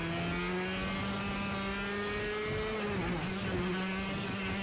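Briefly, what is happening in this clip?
Two-stroke racing kart engines at full throttle.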